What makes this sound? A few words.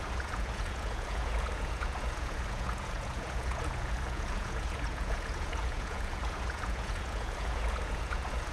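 ambient noise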